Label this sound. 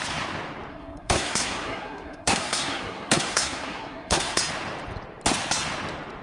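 rifle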